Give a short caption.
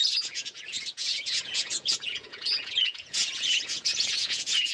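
Several budgerigars chirping and chattering busily.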